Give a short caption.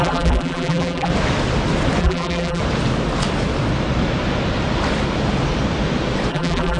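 Large waterfall rushing steadily: a dense, even noise with no breaks.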